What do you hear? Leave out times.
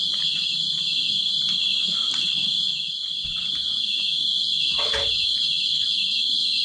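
Night insects chirring steadily in a dense, high-pitched chorus with a fast pulse. Faint clicks and rustles of food being handled by hand come through underneath.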